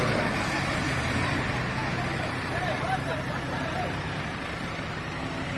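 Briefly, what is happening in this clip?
Diesel tractor engine running under load as the tractor works through deep, sticky mud.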